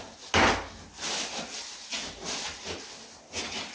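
A sharp knock about half a second in, then irregular rustling and scraping as pieces are taken out of a large cardboard box and its packaging.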